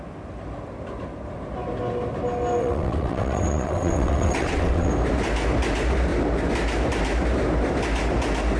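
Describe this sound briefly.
Long Island Rail Road electric train passing overhead on an elevated steel viaduct.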